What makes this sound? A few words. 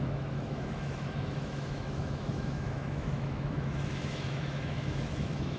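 tiller engine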